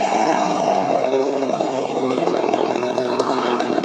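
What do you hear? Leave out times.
Two-stroke petrol chainsaw at full throttle cutting into a mahogany trunk.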